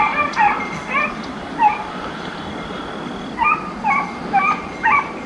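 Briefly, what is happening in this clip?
A pack of hunting hounds baying and yipping on a rabbit's trail: many short, high calls overlapping one another.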